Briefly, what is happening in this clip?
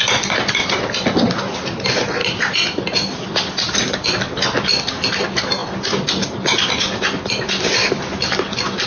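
Chopsticks clicking and scraping against porcelain plates and bowls while two people eat, with many small irregular clinks, alongside chewing.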